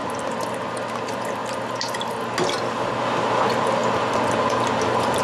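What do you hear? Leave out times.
Red wine vinegar trickling and dripping from a tilted bottle into a pot of vegetable soup, with faint scattered ticks over a low steady hiss.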